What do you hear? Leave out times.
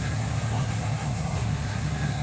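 A Jeep's engine idling steadily, a low even hum.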